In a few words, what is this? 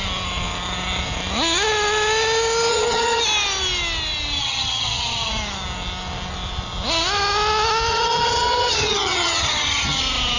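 RC car engine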